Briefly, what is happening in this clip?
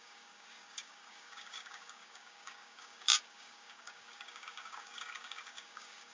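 Small metal clicks and knocks from the rotary hook assembly of a Cowboy CB3200 leather sewing machine as its cap and parts are worked loose with a screwdriver and fingers.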